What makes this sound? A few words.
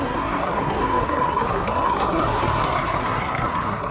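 bus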